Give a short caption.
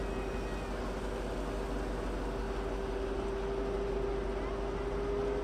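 Engine of a heavy amphibious bridging vehicle running steadily.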